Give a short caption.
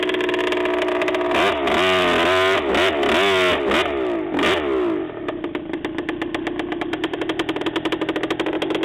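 KTM 50 two-stroke mini dirt bike engine running steadily under the rider.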